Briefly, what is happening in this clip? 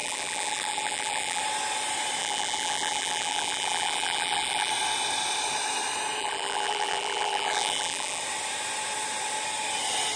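Handheld electric hair dryer running steadily: a rush of blown air with a steady motor whine, blowing on a held section of hair. The sound dips slightly a few times as the dryer is moved.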